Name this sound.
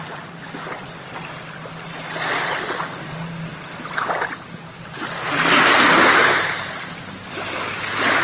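ocean waves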